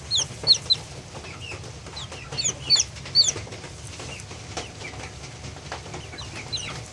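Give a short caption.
Barred Plymouth Rock chicks peeping.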